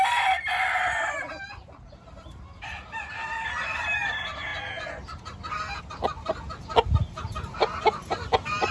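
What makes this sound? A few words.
rooster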